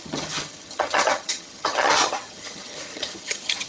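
Paper and card stock being handled on a desk: a few short rustles and light taps, spaced about a second apart.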